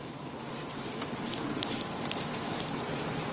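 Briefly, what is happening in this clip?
Chalkboard eraser rubbing across a chalkboard in repeated strokes, wiping off chalk writing.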